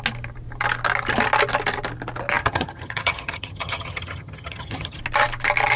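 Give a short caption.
Dice rolling and clicking against the inside of a water-filled glass container as it is tilted back and forth, with the water sloshing.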